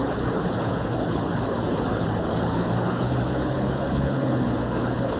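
Street traffic noise with a vehicle engine's low, steady hum, and short high chirps repeating every second or so.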